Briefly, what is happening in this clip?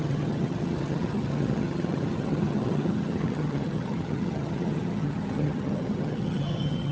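Motorcycle engine running steadily at low speed in slow city traffic, a constant low drone mixed with the noise of the surrounding road traffic. A few faint, brief high whistles sound over it.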